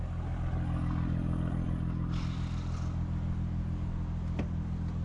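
A car engine idling: a steady, even low drone. A short rustling hiss comes a little past halfway, and a single sharp click comes about three-quarters of the way through.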